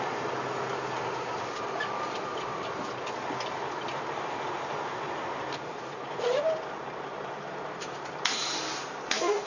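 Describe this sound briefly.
Tractor-trailer's diesel engine running and the cab rumbling as the truck moves slowly off the scale and across the lot, heard from inside the cab.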